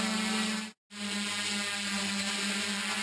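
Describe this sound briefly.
Camera drone's electric motors and propellers buzzing steadily in flight, heard close up from the craft itself.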